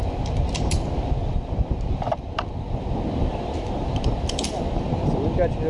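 Wind buffeting the microphone as a loud, steady low rumble, with a few sharp metallic clicks from carabiners and rappel hardware being clipped onto the rope: one about a second in, two close together midway, and a quick cluster near the end.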